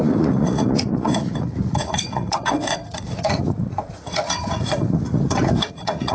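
Screwdriver prying a rear brake pad out of its caliper carrier: repeated sharp metal clicks and clinks with short metallic rings, coming thick and fast from about one and a half seconds in.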